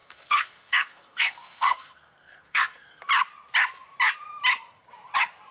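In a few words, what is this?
dog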